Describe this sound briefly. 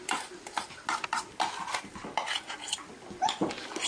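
Border collie puppy eating dry puppy kibble from a stainless steel bowl: quick, irregular clinks and rattles as the kibble and the puppy's muzzle and paw knock against the metal.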